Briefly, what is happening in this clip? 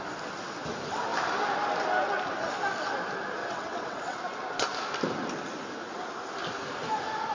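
Ice hockey game in an ice rink: sharp knocks of stick, puck and boards ring out several times over a steady background of indistinct voices echoing in the hall.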